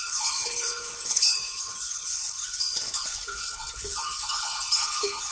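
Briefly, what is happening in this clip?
Bells on a herd of goats clinking and ringing as the goats move and graze, several bell tones overlapping.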